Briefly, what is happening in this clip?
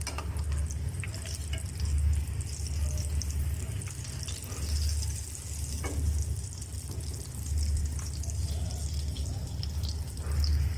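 Vermicelli-coated potato balls deep-frying in oil in a pan: a steady sizzling crackle, with a few light clicks and a low hum underneath.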